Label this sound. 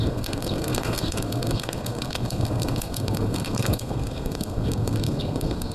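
campfire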